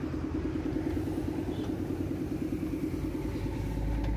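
Diesel truck engine idling with a steady, even pulse. A deeper low rumble comes up near the end.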